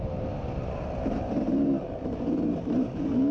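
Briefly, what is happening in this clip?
Dirt bike engine under the rider on a motocross track. It pulls steadily.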